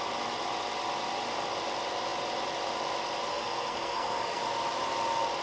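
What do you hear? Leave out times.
Benchtop belt sander running steadily with a constant motor hum. In several stretches a brighter hiss is added as wooden coasters are pressed against the moving belt.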